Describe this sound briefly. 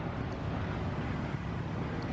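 A motor running nearby with a steady low rumble, over the general noise of a busy street.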